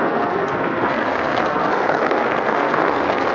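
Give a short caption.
Wind rushing over the camera microphone as a paraglider glides through the air.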